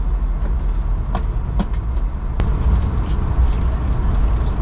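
Cabin noise of an Airbus A220 airliner taxiing after landing: a steady low rumble with a few light clicks and rattles.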